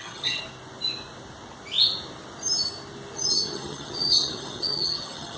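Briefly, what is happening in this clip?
Small bird chirping: a string of short, high chirps at irregular intervals.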